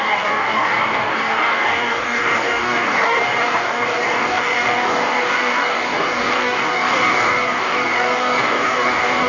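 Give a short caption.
Countertop blender running with the lid off, blending about a cup of peach, milk and yogurt smoothie.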